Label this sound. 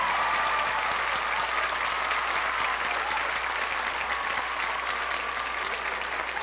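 crowd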